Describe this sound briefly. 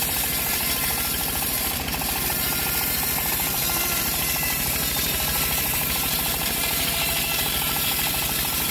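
Homemade bandsaw mill running, its blade sawing lengthwise through a large acacia log with a continuous, loud mechanical din.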